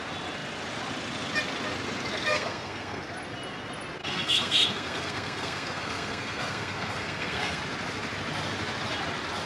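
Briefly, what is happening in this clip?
Road traffic running steadily.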